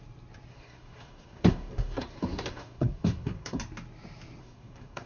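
Light clicks and knocks of plastic toy food and a plastic toy grill being handled. There is a quick irregular run of them starting about one and a half seconds in, and one more near the end.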